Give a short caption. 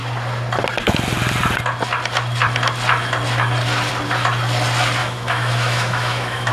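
Battery-powered cat toy's motor running under its fabric cover with a steady low hum.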